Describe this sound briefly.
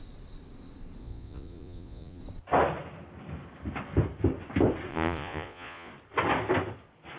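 A steady high insect drone over quiet outdoor ambience.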